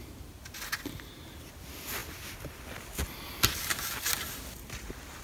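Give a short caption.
Footsteps over dry grass and loose dirt, with scattered faint crackles and clicks as a shed elk antler is carried and handled.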